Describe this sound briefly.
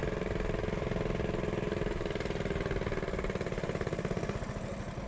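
Mini bike engine running under throttle while riding.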